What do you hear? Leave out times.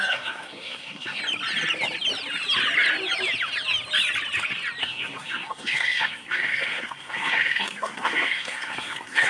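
A large flock of young native chickens clucking and cheeping continuously in a dense chatter.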